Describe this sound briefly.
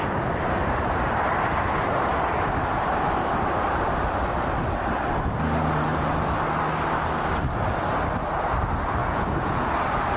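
Steady motorway traffic: tyre noise on the road and the diesel engines of passing articulated lorries.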